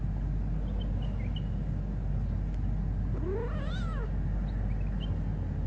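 A young kitten mewing twice: a short high mew that rises and falls about three and a half seconds in, then a longer, lower wavering mew that starts near the end and rises in pitch. A steady low hum sits underneath.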